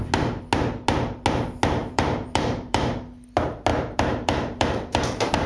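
A claw hammer driving a tack through a wooden strip into a timber panel, in quick even blows about three a second. The blows stop briefly a little past halfway, then carry on.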